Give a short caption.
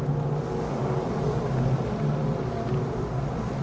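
Wind and small waves on a shoreline.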